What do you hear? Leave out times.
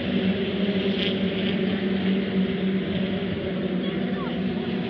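British Touring Car racing engines running on the circuit.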